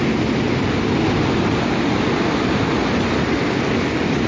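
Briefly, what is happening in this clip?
Mediterranean surf: small waves washing ashore and breaking around rocks, a steady rushing hiss that slowly swells and eases.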